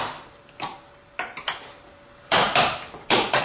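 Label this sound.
hammer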